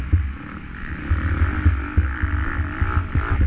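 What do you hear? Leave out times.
KTM 250 SX-F motocross bike's single-cylinder four-stroke engine revving hard, its pitch climbing and dropping with every throttle change. A heavy, fluttering wind rumble on the microphone runs under it.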